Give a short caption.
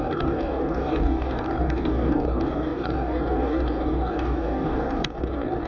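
Steady riding noise of a bicycle rolling along the road, a continuous hum and rumble picked up through a GoPro action camera.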